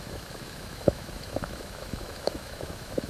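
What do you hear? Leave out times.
Underwater river sound picked up by a submerged camera: irregular soft knocks and taps over a steady hiss.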